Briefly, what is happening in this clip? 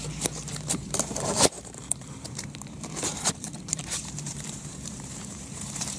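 Grass blades rustling and scraping against the microphone in short crackles.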